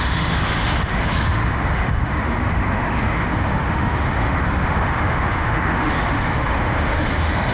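Wind blowing across the microphone: a steady, rumbling rush of noise, heaviest in the low end, that starts suddenly at the beginning.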